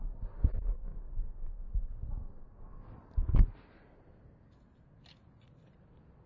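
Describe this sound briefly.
Handling noise while a caught sauger is held and unhooked by hand.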